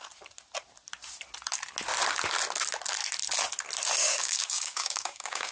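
Shiny plastic candy wrappers crinkling as they are unwrapped by hand: a few light crackles at first, then dense, continuous crinkling from about two seconds in.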